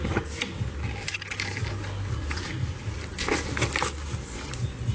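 Handling noise: scattered sharp clicks and knocks over a low hum, the two loudest about a second in and near four seconds in.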